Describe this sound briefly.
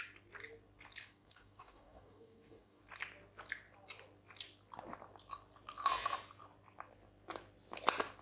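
Close-miked chewing and biting of a man eating spicy chicken curry and rice by hand, pulling meat off the bone, with many irregular sharp mouth clicks.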